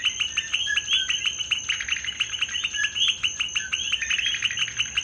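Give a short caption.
A chorus of common coquí frogs calling, many overlapping chirping notes repeating without a break. A steady high-pitched whine runs beneath them.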